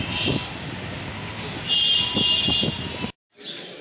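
Street traffic with vehicle engines running, several short knocks and a brief high tone about two seconds in; the sound cuts off suddenly just after three seconds.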